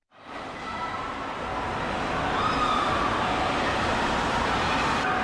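Echoing indoor water park din: water rushing down a raft slide's flume under a steady hubbub of distant voices. It drops out for a moment just after the start, then swells back over about two seconds.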